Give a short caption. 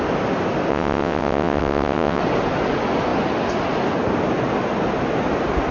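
Virgin River rushing over the rocks of a shallow canyon riverbed, a steady rush of water.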